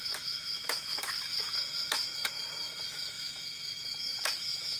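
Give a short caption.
A steady, high-pitched rapid trill of night insects.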